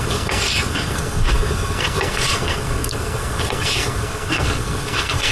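Small knife slicing cherry tomatoes on a wooden cutting board: quiet scraping with a few light taps of the blade on the board.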